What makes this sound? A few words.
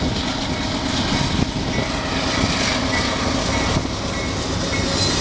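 freight train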